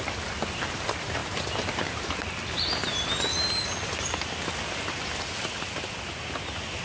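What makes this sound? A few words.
rain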